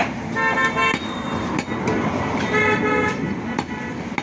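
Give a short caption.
A butcher's knife and cleaver knocking on a wooden log chopping block as beef is cut, a run of sharp, irregular knocks.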